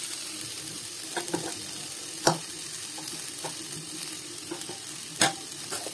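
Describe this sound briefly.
Chopped onion, tomato and egg mixture sizzling in oil in an iron pan, with a spatula repeatedly scraping and knocking against the pan as it is stirred.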